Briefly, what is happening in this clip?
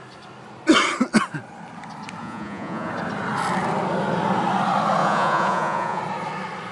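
Knocks from the interior of a pickup cab being handled.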